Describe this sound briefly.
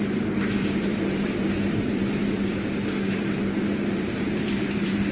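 Steady mechanical hum with a constant low tone, running evenly throughout.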